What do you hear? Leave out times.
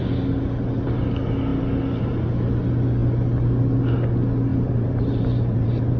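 A steady low hum, with a fainter tone above it that comes and goes, and a few faint clicks or taps.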